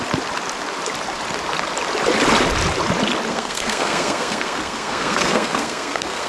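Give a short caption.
Steady rushing water noise of a flowing trout stream, with rain falling on its surface, swelling briefly a few times.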